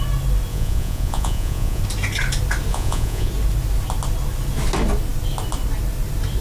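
Scattered short clicks from a computer mouse and keyboard in use, with one louder knock a little past halfway, over a steady low hum.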